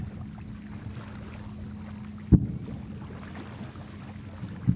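Fireworks shells bursting: one sharp bang about halfway through and a couple more near the end, over a steady low hum and wind noise.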